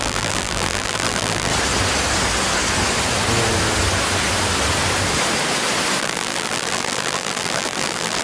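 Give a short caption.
Strong wind rushing steadily and loudly.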